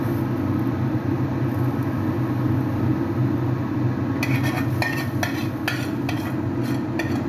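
A metal spoon scraping fried grated carrot out of a non-stick frying pan into a pot of milk, the clinks and scrapes coming thick and fast from about halfway in. A steady low hum runs underneath.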